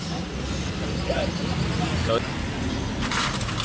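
A steady low hum of an idling engine, with faint background voices and a few light clicks near the end.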